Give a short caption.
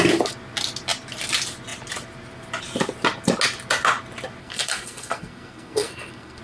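Objects being picked up and handled on a desk.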